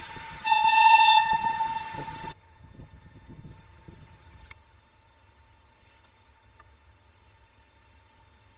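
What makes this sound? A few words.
train horn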